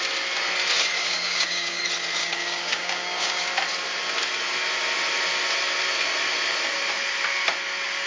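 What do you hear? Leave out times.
Electric centrifugal juicer running loud and steady with a whine while leafy greens are pushed down the chute, shredding with crackles.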